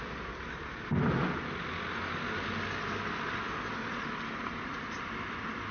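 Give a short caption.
Steady chirring of insects in the grass.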